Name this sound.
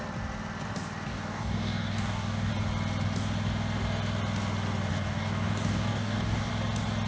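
lawn mower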